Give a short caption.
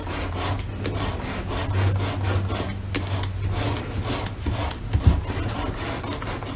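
Foam sponge brayer loaded with ink and rolled over and over across cardstock through a paper template. It makes a faint, crackly rubbing, one stroke after another.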